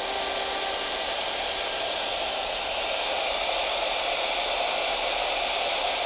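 Shaper Origin handheld CNC router and its dust extractor running steadily: an even hiss with a faint whine.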